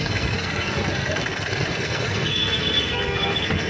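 Street traffic noise: vehicle engines idling and running close by, with a brief steady high tone about two and a half seconds in.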